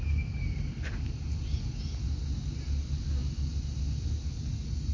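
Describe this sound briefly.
Outdoor ambience: a steady low rumble, with a small bird chirping short notes now and then and a few faint clicks or rustles.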